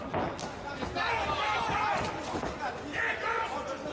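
A few sharp slaps of kickboxing strikes landing on gloves and body: two close together about half a second in, and another just before three seconds.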